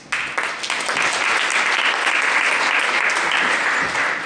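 Audience applauding. The clapping starts abruptly, builds over the first second or so, and begins to thin out near the end.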